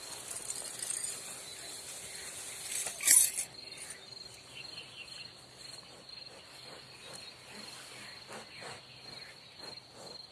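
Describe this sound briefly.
A steady, high-pitched insect trill runs throughout.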